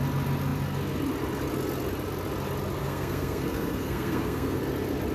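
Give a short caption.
Fiat 445 DT tractor's diesel engine running steadily under load, heard from inside the cab, over a dense whirring and rushing that rises and falls a little in spells during corn chopping.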